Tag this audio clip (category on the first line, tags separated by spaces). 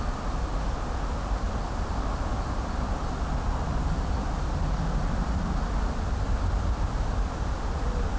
Soundscapes > Nature
data-to-sound Dendrophone sound-installation